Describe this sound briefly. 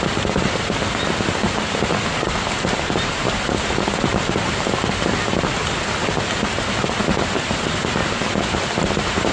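Steady rain falling, with a dense stream of close individual drop hits throughout.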